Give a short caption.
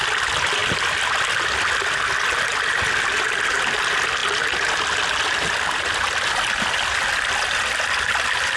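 Small mountain stream trickling and splashing down over mossy rocks: a steady, even rush of running water.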